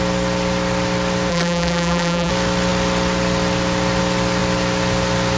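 Steady electrical mains hum with several overtones and a faint hiss, the background noise of the broadcast audio line.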